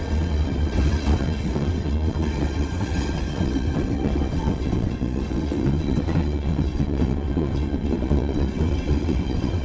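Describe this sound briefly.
Freight train rolling through a grade crossing.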